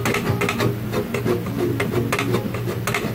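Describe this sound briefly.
Stiff tuning capacitor of a 1934 RCA 128 radio being turned back and forth by hand.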